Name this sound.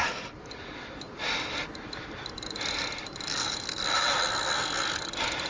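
breathing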